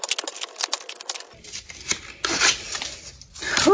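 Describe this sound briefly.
Paper money and paper envelopes rustling and crinkling as folded bills are pulled out and sorted by hand: a dense, quiet run of small crackles and rustles.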